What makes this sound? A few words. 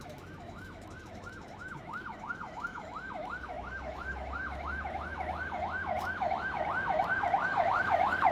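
siren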